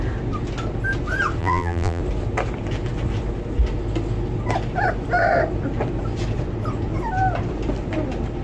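Four-week-old miniature Bordoodle puppies whimpering and yipping in short, high squeaks, a handful scattered through, with light scuffling on their bedding.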